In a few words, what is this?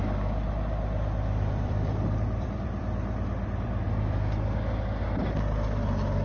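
bulldozer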